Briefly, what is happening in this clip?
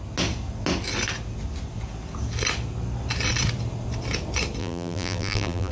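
A small hand hoe chopping into dry, clumpy soil.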